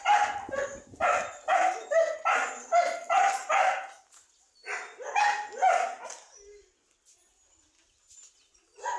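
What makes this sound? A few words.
dog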